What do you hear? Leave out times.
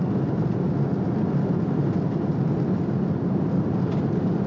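Airbus A330 cabin noise while the airliner rolls on the ground: a steady, even rumble of the jet engines and airframe, heard from a window seat over the wing. It holds level throughout, with no spool-up to full power.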